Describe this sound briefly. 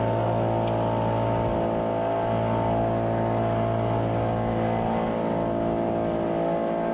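Gas leaf blower running steadily at constant speed: an even engine drone on a strong low hum that barely changes in pitch.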